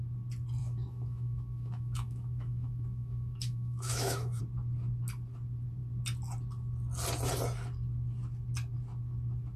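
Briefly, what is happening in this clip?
Biting and chewing watermelon slices close to the microphone: wet, crisp crunches, with about five louder bites spread through and many small chewing clicks between them.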